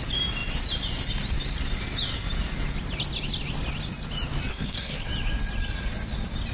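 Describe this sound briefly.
Outdoor ambience of small birds chirping on and off, with the scratching of a small hand cultivator working through soil in a garden bed.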